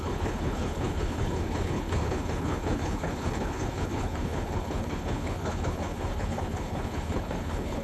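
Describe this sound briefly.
Tractor engine idling steadily, with a few sharp metal clinks from the sprayer being hitched up.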